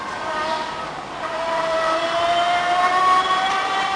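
Dillenger Cheetah Explorer folding electric bike's assist motor whining under pedal assist, the whine rising slowly in pitch and growing louder about one and a half seconds in as the bike picks up speed.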